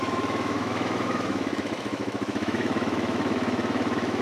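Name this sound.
ATV engine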